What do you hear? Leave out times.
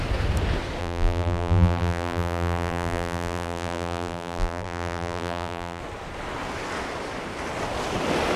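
Sea waves breaking and washing against the stone blocks of a jetty, a steady rushing surf.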